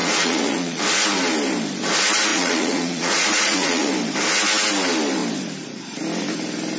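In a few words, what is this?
motorcycle engine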